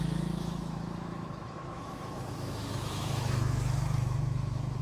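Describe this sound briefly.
Motor vehicles driving past on a road, one after another.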